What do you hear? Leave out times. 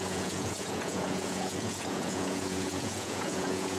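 Automatic carton packing machine running: a steady dense clatter of its moving mechanisms, with rapid clicking over a low steady hum.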